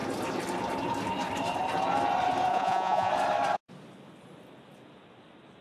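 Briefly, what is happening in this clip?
Falcon 9 first stage's nine Merlin engines climbing after liftoff.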